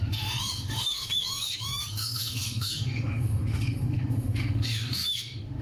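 Caged parrots squawking in repeated short calls, over a steady low hum.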